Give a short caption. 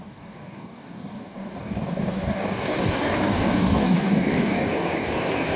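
Class 52 2-10-0 steam locomotive hauling a train past at close range.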